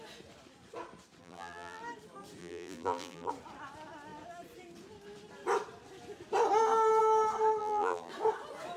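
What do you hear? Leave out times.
Voices of a group of runners chatting and calling out as they jog.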